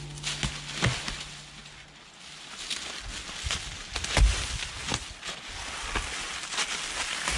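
Heavy wooden knocks and thumps as a cut section of a dead log is dragged, stood on end and tipped over onto leaf litter. The loudest thump comes about halfway through. A low steady hum dies away about one and a half seconds in.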